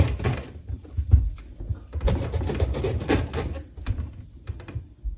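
Knife cutting slits into a whole eggplant, with irregular small knocks and clicks and soft low thumps as it is handled.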